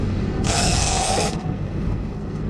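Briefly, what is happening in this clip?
Shimano Tiagra 50 Wide lever-drag game reel being wound under the load of a hooked yellowfin tuna, its gears ticking, over the steady low hum of an outboard motor.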